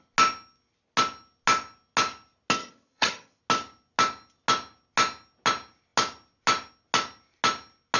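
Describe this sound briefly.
Hand-forged cross-peen hammer made from 1912 train rail striking a red-hot steel bar on an anvil.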